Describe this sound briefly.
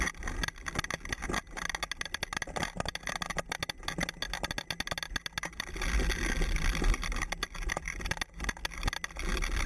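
Wind buffeting the microphone of a camera on a dryland dog-mushing rig, together with the rig's wheels rolling and rattling over a dirt forest trail at speed.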